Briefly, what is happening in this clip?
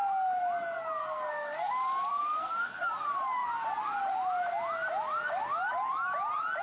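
Emergency vehicle sirens.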